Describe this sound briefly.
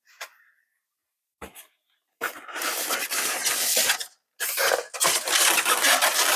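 Styrofoam packaging scraping and rubbing as a foam insert is pulled away and a foam model-plane fuselage is lifted out of its styrofoam tray. The sound comes in several separate bursts of rustling noise.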